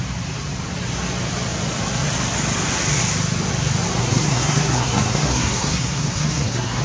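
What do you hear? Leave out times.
Low, steady hum of motor-vehicle engine noise, growing gradually louder.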